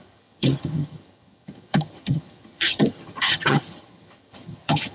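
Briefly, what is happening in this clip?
Computer keyboard being typed: separate key clicks in small irregular clusters.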